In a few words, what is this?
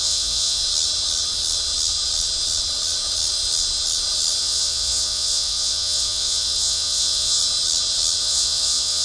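cicada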